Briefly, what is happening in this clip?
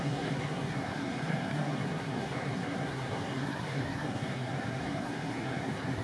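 A steady mechanical hum with a constant low tone, unchanging throughout, with no distinct calls or knocks.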